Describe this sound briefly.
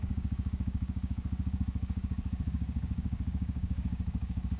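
CFMOTO ATV's electric winch running with the engine going, pulling cable in several runs broken by brief stops.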